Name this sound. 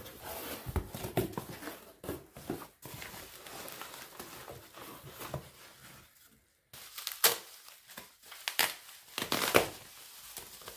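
rustling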